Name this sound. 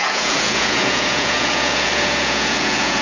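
V8 engine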